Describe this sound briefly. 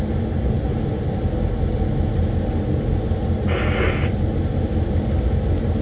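CRRC Qishuyan (QSY) diesel-electric locomotive running light, heard from inside the cab: a steady low engine and running rumble.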